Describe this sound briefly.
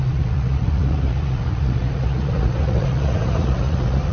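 Inside the cab of a 1979 Ford pickup on the move: the engine's steady low hum and road noise at cruising speed, with occasional knocks.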